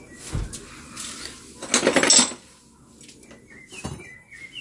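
Ceramic kiln props being taken out of the kiln and set down: a dull thud about half a second in, a loud clatter of clinking ceramic about two seconds in, and a single knock near the end.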